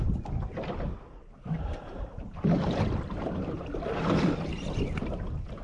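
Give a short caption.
Wind gusting over the microphone and water slapping against the hull of a small boat at sea, in irregular surges and splashes.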